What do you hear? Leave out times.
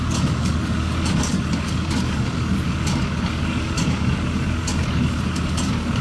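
Farm tractor engines running steadily, with small clicks over the drone.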